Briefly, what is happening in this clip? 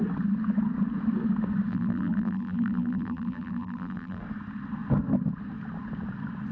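Muffled underwater noise picked up by a camera held under the water: a steady low rumble and sloshing, with scattered small clicks and knocks.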